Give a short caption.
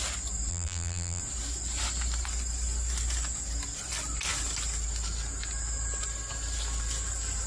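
Steady high-pitched chirring of insects, crickets or similar, in quiet rural surroundings.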